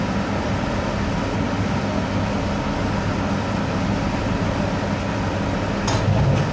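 Steady whirring hum and hiss of an induction cooktop running at medium heat under a frying pan of omelette egg. A single sharp clunk comes about five and a half seconds in.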